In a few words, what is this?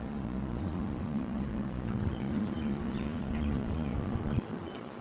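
motor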